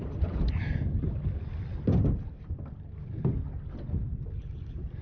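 Wind buffeting the microphone over open water, with a steady low rumble and a few dull knocks, the loudest about two seconds in.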